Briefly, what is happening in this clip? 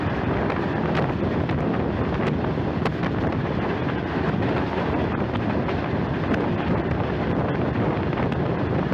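Wind rushing over the microphone at the open door of a passenger train running at speed, over the steady rumble and rattle of its wheels on the rails. The noise is loud and continuous.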